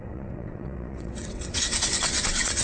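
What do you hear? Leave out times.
Scratchy rubbing and clicking of fingers on a phone as it is handled and moved.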